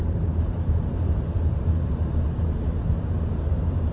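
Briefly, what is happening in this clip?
Road noise of a moving car heard from inside the cabin: a steady low rumble of tyres and engine.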